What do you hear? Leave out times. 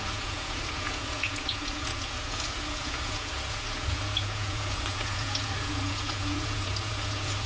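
Mutton keema koftas deep-frying in hot oil in an aluminium kadhai: a steady sizzle with scattered small crackles and pops.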